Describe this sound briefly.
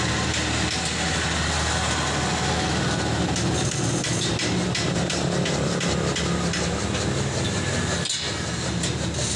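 A steady low machine hum with scattered light clicks and ticks.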